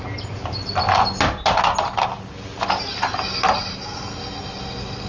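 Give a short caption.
A string of knocks and clunks as a plastic toy truck is picked up and set back down on a tile-topped table, with footsteps.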